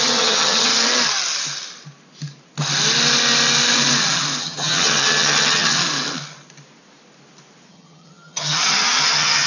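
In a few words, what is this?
electric motor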